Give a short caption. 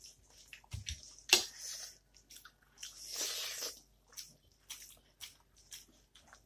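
Close-up wet eating sounds: chewing and mouth smacks while eating rice and dal by hand, with fingers squishing and mixing rice on the plate. Short soft clicks throughout.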